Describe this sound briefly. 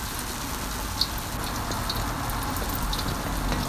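Beaten eggs frying in cooking oil in a stainless steel pan on low heat: a soft steady sizzle with occasional small pops as the underside turns golden brown.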